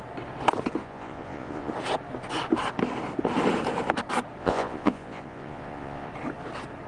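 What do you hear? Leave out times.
Handling noise on a desk.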